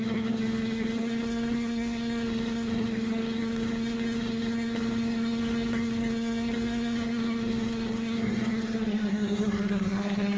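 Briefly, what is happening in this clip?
Motor and propeller of a small radio-controlled aircraft running steadily, picked up by its onboard camera.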